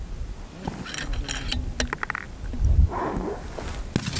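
Wind buffeting the microphone, with a few light mechanical clicks, then a single sharp crack of a fullbore target rifle shot about four seconds in, followed by a second, weaker report.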